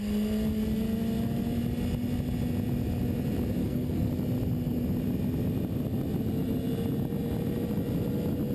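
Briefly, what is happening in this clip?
BMW S 1000 RR's inline-four engine running hard at high speed, heard from on the bike.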